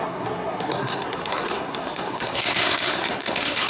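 Quick small clicks and crinkling rustles from a beaded necklace being handled and taken out of its packaging. They start about a second in and grow busier toward the end.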